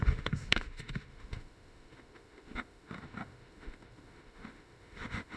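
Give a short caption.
Close handling noise from unhooking and holding a freshly caught fish.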